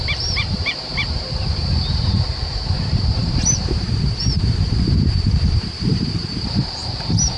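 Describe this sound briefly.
Rural outdoor ambience: a steady high-pitched insect drone, with birds calling in runs of quick chirped notes several times. Low gusts of wind buffet the microphone throughout.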